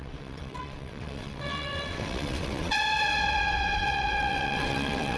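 A horn: a short toot about one and a half seconds in, then a long steady blast from about two and a half seconds in, over a low rumble.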